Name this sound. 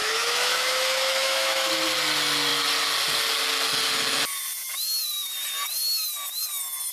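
angle grinder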